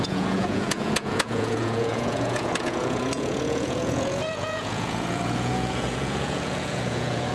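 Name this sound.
motor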